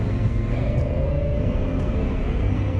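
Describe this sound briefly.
Adventure motorcycle engine running under way with wind noise, heard from a camera mounted on the bike.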